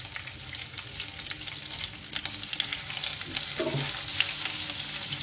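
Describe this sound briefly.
Whole spices, lemongrass and a ground chilli spice paste frying in oil in a wok and being stirred with a spatula.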